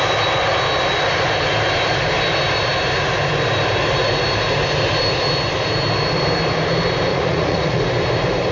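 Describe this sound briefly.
Jet airliner's turbofan engines running steadily and loud as the plane taxis and turns on the runway, a dense rush with a steady high whine over it.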